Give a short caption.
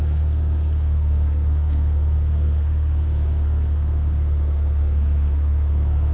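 Low, steady engine drone of a 4x4 crawling slowly up a rock ledge, holding an even note throughout.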